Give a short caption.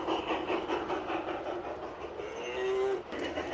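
Garden-scale model steam locomotive running on track.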